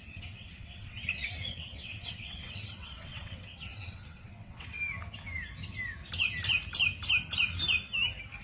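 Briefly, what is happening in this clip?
Birds chirping and calling on and off.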